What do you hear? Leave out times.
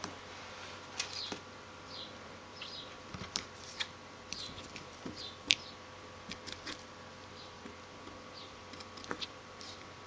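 Small craft scissors snipping paper, and tools clicking and tapping on a tabletop: scattered sharp clicks.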